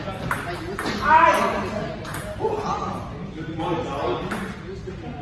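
Table tennis ball clicking off paddles and the table in a short exchange, with a loud voice call about a second in and voices through the rest, echoing in a large hall.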